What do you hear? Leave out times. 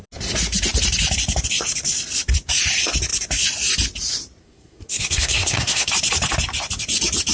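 Felt-tip marker colouring on paper in quick, scratchy back-and-forth strokes.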